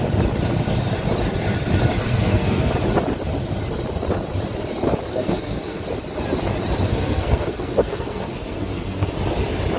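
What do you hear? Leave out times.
Blackpool boat tram running along the track: a steady rumble of wheels and running gear with occasional clacks and rattles, with wind rushing over the open tram.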